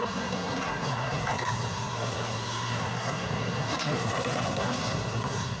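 Caterpillar 323 hydraulic excavator's diesel engine running steadily as the machine swings its bucket and moves, with a few short metallic clanks about one and a half, three and a half and four and a half seconds in.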